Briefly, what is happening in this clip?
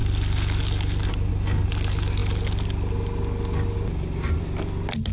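A car's engine running low and steady while its tyre slowly rolls over objects and crushes them, with clusters of sharp cracking and crunching.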